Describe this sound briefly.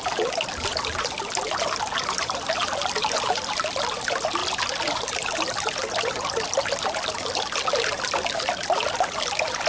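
A brook babbling: a steady, dense mass of small trickles and bubbling splashes of running water.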